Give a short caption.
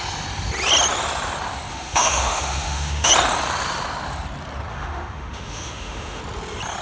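ZD Racing MT-16 Raptors 1/16 4WD brushless RC monster truck driving, its brushless motor whining up and down in pitch as it repeatedly speeds up and slows down.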